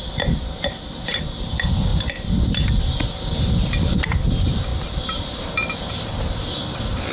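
Hammer tapping on steel baler parts: seven ringing metallic taps at a steady two a second, then one more about a second and a half later.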